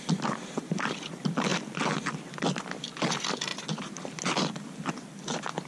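Boots crunching on snow-crusted lake ice, about two to three crunches a second.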